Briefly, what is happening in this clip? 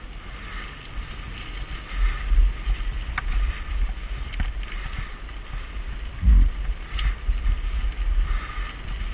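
Mountain bike riding down a dirt singletrack: a steady low rumble of wind and tyres on the mic.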